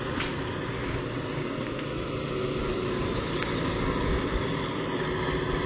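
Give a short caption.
Kubota MU5502 tractor's diesel engine running steadily at a distance while it works a flooded paddy field, heard as a low rumble.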